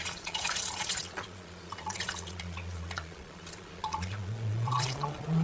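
Canned whole kernel sweet corn and its liquid poured from the can into a pot of coconut milk, splashing and dripping. A low hum that wavers in pitch comes in over the last couple of seconds.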